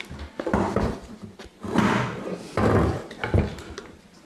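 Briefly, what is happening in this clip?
Tools and hard parts clinking, knocking and scraping at irregular intervals while a scooter's rear bodywork is put back together.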